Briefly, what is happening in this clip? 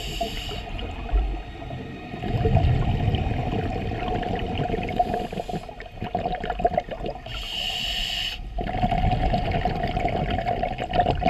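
Scuba regulator breathing heard underwater.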